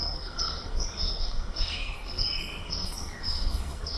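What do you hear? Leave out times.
Birds chirping steadily.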